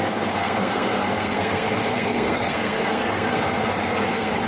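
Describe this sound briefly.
CNC lathe running, its spindle turning a metal shaft while the turning tool cuts.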